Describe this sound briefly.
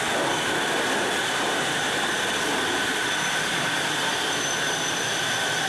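Shonan Monorail suspended monorail train running into the station.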